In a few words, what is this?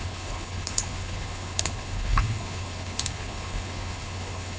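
computer mouse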